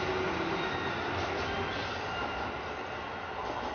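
JR Shikoku 7200 series electric train running along the platform: a steady rumble of wheels on rails, with a faint motor whine near the start.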